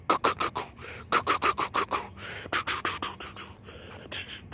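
A man imitating with his mouth the clickety-clack of train wheels crossing a railroad diamond, in quick runs of sharp clicks and clacks.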